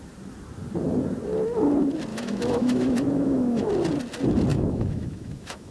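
Creaking and squeaking from a weather-balloon payload at high altitude, in groaning tones that glide up and down, with a run of sharp ticks from about one and a half seconds in.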